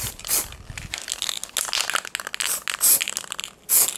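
Aerosol can of cold galvanising zinc spray hissing in several short bursts, sealing the freshly cut edge of steel trunking against rust.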